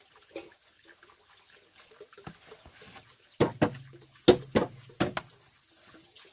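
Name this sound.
water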